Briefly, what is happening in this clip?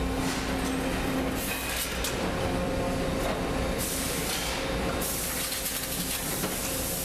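Samuel SMSB6VK30 ingot strapping machine and its conveyor running.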